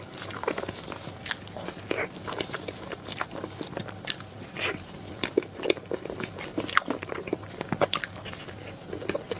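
Close-miked eating of a soft cream-filled pastry roll: biting and chewing, with many irregular mouth clicks and smacks.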